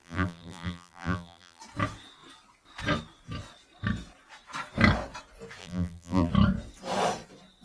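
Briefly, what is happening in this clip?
Domestic pigs grunting.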